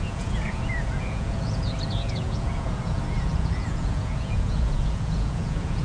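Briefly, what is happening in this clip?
Outdoor field ambience: scattered short, distant bird chirps over a steady low rumble.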